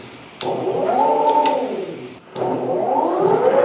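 Four brushless hub motors of an electric skateboard spinning the wheels freely off the ground under remote throttle, a whine that rises in pitch and falls back twice, each run lasting about two seconds.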